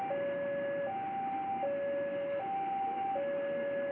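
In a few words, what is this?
siren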